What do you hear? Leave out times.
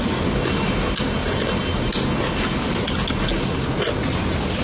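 Scattered light clicks and taps, about half a dozen at irregular intervals, over a steady low background hum.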